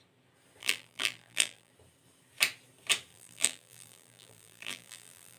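Kitchen knife chopping onion, the blade knocking sharply on the hard surface beneath. There are two quick runs of three strikes and a last one near the end.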